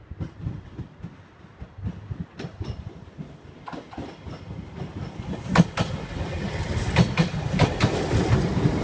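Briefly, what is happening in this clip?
JR Kyushu 303 series electric train pulling out and passing close by, its wheels clicking over the rail joints.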